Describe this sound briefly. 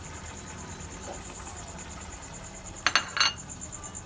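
Metal spoon stirring and scraping grated bottle gourd in ghee in an aluminium pot, the mix sizzling lightly.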